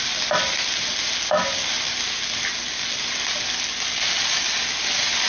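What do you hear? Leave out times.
Sliced onions and bell peppers sizzling steadily in a hot grill pan as they are stirred and turned with tongs to char.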